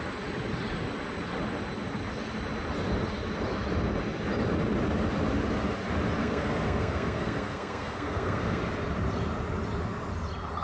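Calgary CTrain light-rail train pulling out of the station close by: a steady rumble of wheels and motors, with a thin high whine that fades out.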